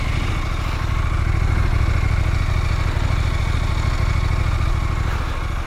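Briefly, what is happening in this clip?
KTM 990 Duke's parallel-twin engine running steadily under way, heard from the rider's position.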